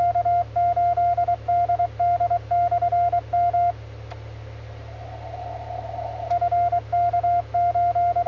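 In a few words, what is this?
radio transceiver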